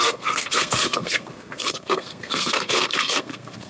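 A stiff piece of fabric being crumpled and scrunched in the hands to soften it: a run of irregular crackling crunches that dies away shortly before the end.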